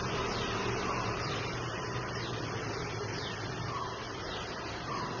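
Steady outdoor background hum and hiss, with faint, brief high chirps scattered through it.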